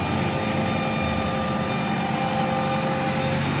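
JCB 3DX backhoe loader's diesel engine idling steadily.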